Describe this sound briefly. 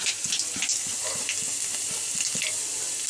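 Mustard, cumin and carom seeds sizzling in hot mustard oil in a kadhai, a steady hiss with frequent sharp pops as the seeds splutter: the tempering (tadka) stage.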